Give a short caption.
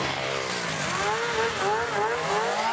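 Stunt motorcycle engines revving.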